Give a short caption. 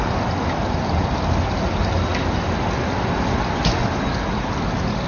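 Steady running, pouring water from a garden koi pond.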